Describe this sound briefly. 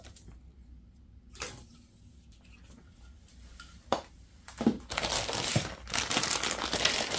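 Plastic packaging bag crinkling as the compressor's accessory parts are unpacked. A few scattered clicks and knocks come first.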